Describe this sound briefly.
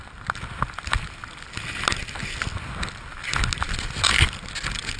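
Skis running and turning through deep powder snow: a hissing rush of snow with sharp scraping spikes at the turns.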